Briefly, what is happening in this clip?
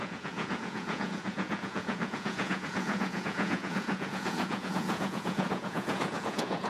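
GWR 2-6-2 tank locomotive No. 9351 approaching at work with a train.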